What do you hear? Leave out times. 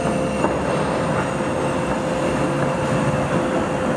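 Sawmill machinery, a band saw headrig and log carriage, running with a loud steady mechanical noise and a steady whine, broken by a few knocks.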